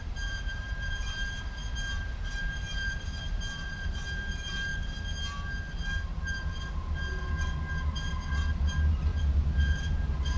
Gleisdreieck, Kreuzberg, Berlin - wind wheels, city soundscape
park behind technical museum, Berlin. ensemble of squeaking wind wheels in the trees, sound of passing-by trains, distant city sounds
(Sony PCM D50, DIY Primo EM172 array)